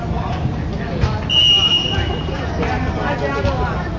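Referee's whistle blown once, a short, steady, shrill blast about one and a half seconds in, over people talking in the background.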